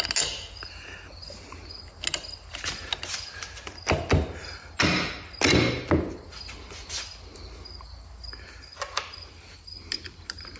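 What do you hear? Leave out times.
Irregular clinks, taps and knocks of metal parts being handled: an aluminium mounting plate and stainless screws being fitted onto an electric outboard pod.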